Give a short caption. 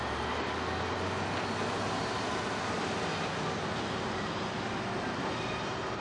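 Diesel engine of a large wheel loader running steadily, a continuous low rumble, as the machine drives with a load of logs in its grapple.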